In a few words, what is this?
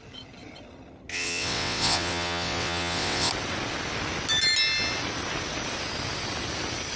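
angle grinder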